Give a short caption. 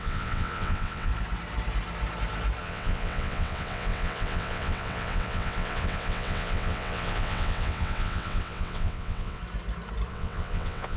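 A 1955 Chevrolet Sedan Delivery's engine idling steadily.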